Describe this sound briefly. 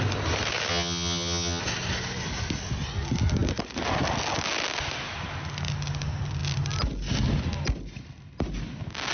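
5-inch firework canister shells fired from mortar tubes.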